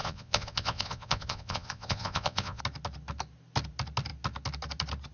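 Rapid computer keyboard typing, a quick run of key clicks with a short lull a little under three and a half seconds in, over a low steady hum.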